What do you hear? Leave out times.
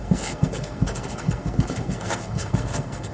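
Felt-tip permanent marker writing on paper: a faint, quick run of short strokes.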